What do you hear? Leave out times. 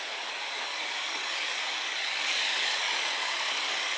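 Five-car JNR KiHa 40-series diesel railcar train (KiHa 40 and KiHa 47 cars) passing close by: diesel engines running and steel wheels rolling on the rails.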